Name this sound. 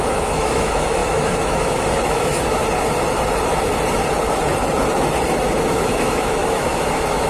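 freight train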